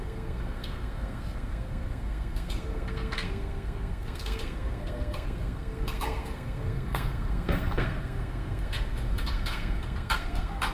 Beitou Hot Springs Museum - Erection stage